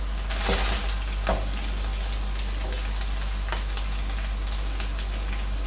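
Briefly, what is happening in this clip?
A wooden spoon scooping cooked basmati rice out of a hot pot onto a plate, with a few short scrapes and soft strokes, over a steady faint sizzling hiss from the pot.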